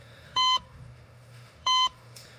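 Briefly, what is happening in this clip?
Hospital heart-monitor beep.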